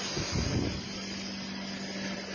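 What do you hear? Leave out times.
Steady drone of workshop machinery running: a constant electric-motor hum under an even rushing whir.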